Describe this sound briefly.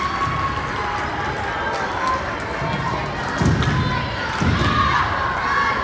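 Volleyball rally in a gym.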